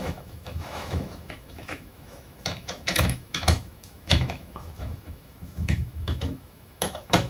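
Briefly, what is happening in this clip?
Irregular light clicks and taps of the chainsaw conversion kit's metal housing and small parts being handled and turned over in the hands, coming in small clusters with short pauses.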